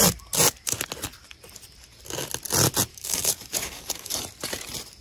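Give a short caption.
Close rustling, crackling and tearing of plant stems and leaves being broken and handled, irregular.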